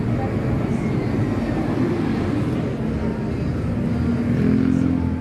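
Busy road traffic: vehicle engines running past in a steady rumble, with one louder vehicle passing about four and a half seconds in.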